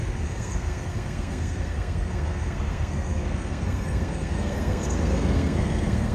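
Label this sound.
outdoor ambience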